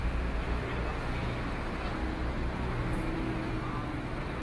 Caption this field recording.
In the temple, Traffic Sound, Hot weather, Opposite the construction site